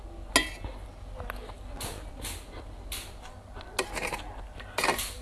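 Metal utensils clinking and scraping against a stainless steel tray while scooping up rice vermicelli, with a sharp clink about half a second in and several more after, mixed with the slurping and chewing of the noodles.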